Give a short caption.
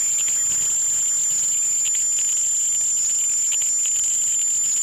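Oil sizzling and crackling steadily in a frying pan as round balls of food fry, with many small pops, over a constant high-pitched whine.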